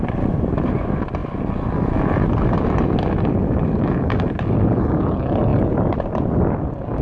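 A rally car's engine running hard on a gravel stage, heard at a distance, with wind rumbling on the microphone and a few short sharp ticks.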